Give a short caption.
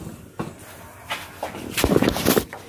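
Silicone spatula stirring melting butter in a stainless steel pan, making light scrapes and knocks.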